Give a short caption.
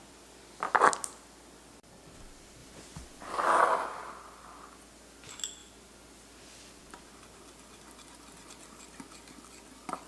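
Wire whisk stirring melting chocolate and cream in a ceramic bowl.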